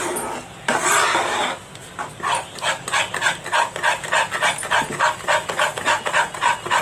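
Metal spatula stirring and scraping thick gram-flour and sugar-syrup batter in a pan, in quick, even strokes about three a second.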